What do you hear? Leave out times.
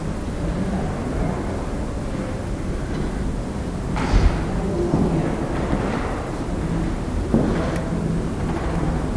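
Steady low rumble of room noise, broken by a few soft thumps.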